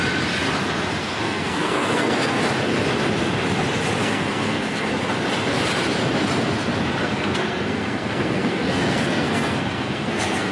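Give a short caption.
CSX double-stack intermodal train rolling past close by: a steady rumble of loaded well cars with wheels clicking over rail joints.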